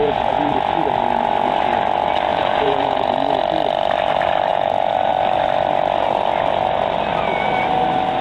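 Radio-controlled model lifeboat's motor giving a steady, fast-pulsing buzz, louder in the middle as the boat turns close by, then easing as it moves off.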